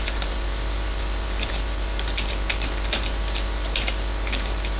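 Computer keyboard keystrokes: irregular, scattered clicks from typing, over a steady low electrical hum.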